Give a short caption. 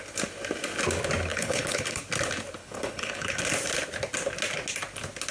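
A packet being opened by hand.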